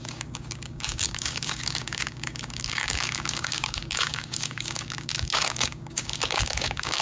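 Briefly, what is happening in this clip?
Topps Chrome F1 trading-card pack wrapper being crinkled and torn open.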